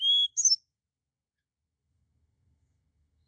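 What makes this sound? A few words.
flycatcher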